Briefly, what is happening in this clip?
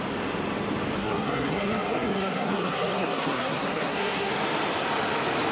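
Steady road traffic noise.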